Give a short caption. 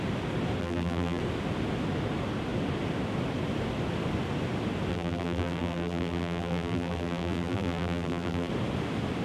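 Waterfall spilling over rock into a pool: a steady, even rush of falling water.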